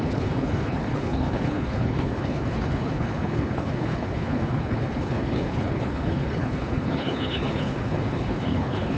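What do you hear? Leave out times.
Steady drone of city street traffic, cars and motorbikes blending into one continuous rumble heard from high above the street.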